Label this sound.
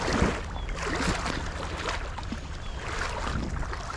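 water splashing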